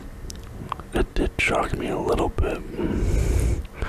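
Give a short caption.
A person whispering in soft phrases with pauses between them, with a few short sharp clicks scattered through.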